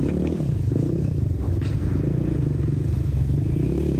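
Dirt bike engine running steadily at idle close by, with a light clatter about two seconds in.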